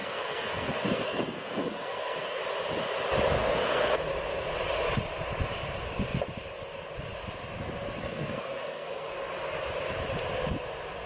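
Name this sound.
jet aircraft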